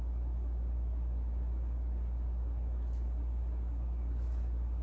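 A steady low hum that runs unchanged throughout.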